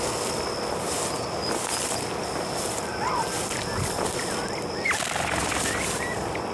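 Dry grass and brush rustling as a bird dog pushes through cover, with a louder crashing rustle about five seconds in. A steady high insect drone and a few short bird chirps sound under it.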